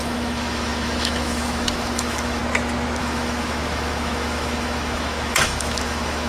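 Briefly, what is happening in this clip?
Aerosol brake cleaner sprayed in about five short hissing bursts onto a C6 Corvette's rear parking brake shoe and adjuster wheel, flushing out grime so the adjuster can turn. The spraying follows a stretch of scattered metallic clicks and taps from handling the brake parts.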